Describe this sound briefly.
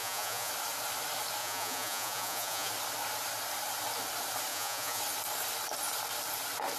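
Ribbon pakoda strips deep-frying in hot oil: a steady, faint sizzle.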